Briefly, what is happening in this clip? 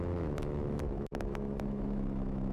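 Yamaha R15M's 155 cc single-cylinder four-stroke engine running loud through a full-system Yoshimura exhaust. Its note holds steady.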